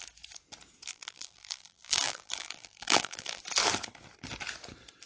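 Plastic foil wrapper of a Match Attax trading-card pack crinkling and tearing as it is opened: a run of irregular crackles, loudest between about two and four seconds in.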